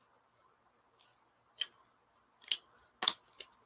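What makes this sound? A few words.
marker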